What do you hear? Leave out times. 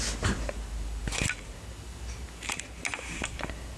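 Scattered rustles and sharp little clicks.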